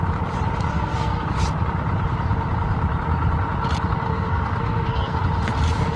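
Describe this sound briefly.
Steady drone of a small engine running at a constant speed, with an even hum over a low rumble.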